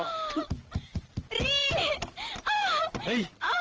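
Raised, distressed voices in dramatic dialogue, with a high-pitched cry about two seconds in.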